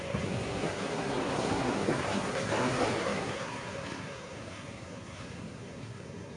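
Small surf breaking and washing up the sand, swelling louder for a couple of seconds and then easing off to a steady, lower wash.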